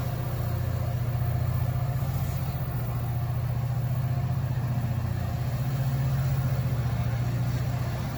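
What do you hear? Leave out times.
Metra EMD F59PHI diesel locomotive running under power, a steady low engine drone, as it pushes its train away from the platform.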